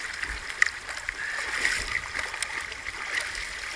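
Shallow stream water running and rippling steadily, with a few brief sharp ticks scattered through it.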